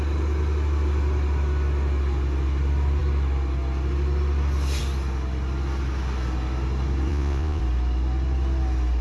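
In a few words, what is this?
truck engine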